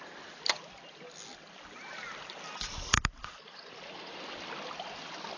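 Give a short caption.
Small waves lapping and trickling against shoreline rocks, steady throughout.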